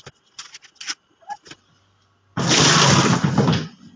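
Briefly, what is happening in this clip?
Floor sweeping with a broom and plastic dustpan.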